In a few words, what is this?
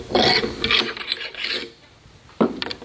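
lathe chuck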